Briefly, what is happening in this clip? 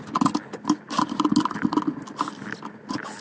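Plastic creaking, clicking and scraping as the inner part of a chicken nipple-drinker fitting is screwed by hand through the wall of a plastic bucket, with a few short squeaks.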